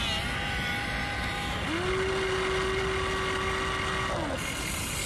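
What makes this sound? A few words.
RC excavator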